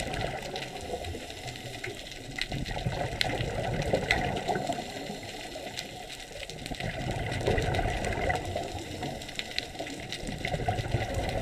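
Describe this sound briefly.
Scuba diver breathing through a regulator underwater.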